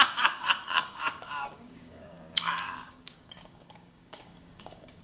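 A burst of laughter: about five quick pitched 'ha' pulses over a second and a half, then a shorter cry about a second later.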